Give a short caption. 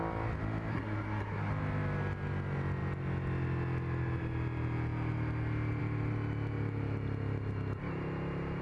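Suzuki SV1000's 996 cc V-twin engine running under way.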